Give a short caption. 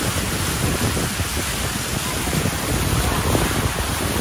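Wind buffeting the microphone over a steady hiss of traffic and water on a flooded street.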